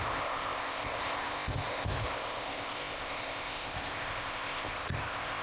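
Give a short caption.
Stir-fry of sliced brisket and vegetables sizzling in a hot pan, a steady hiss, with a few sharp clicks and knocks now and then as a wooden spatula turns the food against the pan.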